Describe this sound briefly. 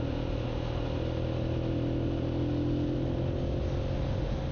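Keeway 125 cc motorcycle engine running steadily while riding at cruising speed, with wind noise rushing over the microphone.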